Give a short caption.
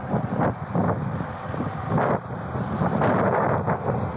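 Body-worn camera microphone picking up irregular knocks and rubbing as the wearer walks.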